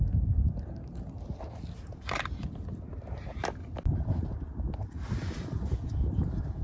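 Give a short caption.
Hand tools clicking and knocking on metal under the car while the rear differential plug is loosened with a socket.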